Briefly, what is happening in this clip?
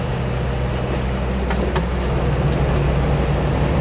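Steady drone of a Volvo truck's diesel engine and road noise heard inside the cab while driving.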